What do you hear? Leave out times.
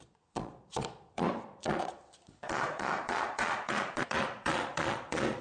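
A quick run of sharp knocks on wood, a dozen or so, as a trim piece is tapped into place at the base of the wall.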